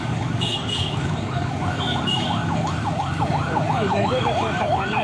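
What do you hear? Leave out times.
An emergency vehicle's siren in a fast yelp.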